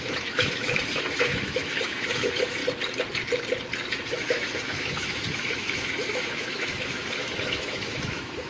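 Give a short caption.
Antifreeze coolant poured from a jug into a spill-proof funnel on a radiator filler neck.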